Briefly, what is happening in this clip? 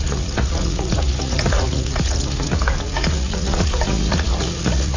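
Food sizzling in a frying pan while being stirred: a steady sizzle with many short scrapes and clicks of the utensil against the pan.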